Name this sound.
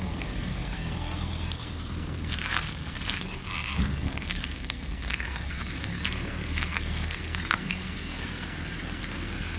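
bicycle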